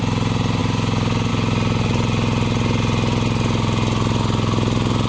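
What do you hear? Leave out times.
Engine of a Ferrari walking tractor running steadily while driving a BCS rotary tiller through the soil.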